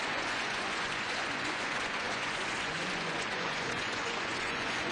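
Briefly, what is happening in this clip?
Arena audience applauding, a steady dense clapping.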